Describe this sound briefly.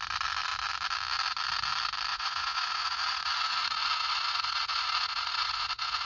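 FH 40 T Geiger counter clicking so fast over pitchblende uranium ore (over 125,000 counts per minute) that the clicks merge into a steady hiss.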